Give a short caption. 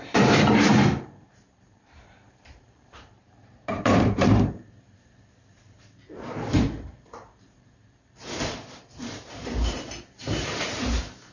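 Kitchen clatter.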